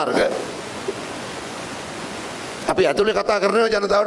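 A man speaking into a microphone in Sinhala, who stops for about two and a half seconds, leaving only a steady hiss, then speaks again.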